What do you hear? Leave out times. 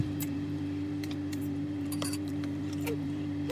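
Metal cutlery clinking against ceramic bowls and plates as people eat, a few separate clinks over a steady background hum.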